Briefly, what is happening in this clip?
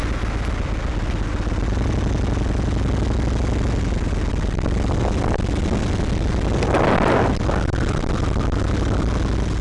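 Cruiser motorcycle running on the road, its engine mixed into heavy, steady wind rush on the microphone.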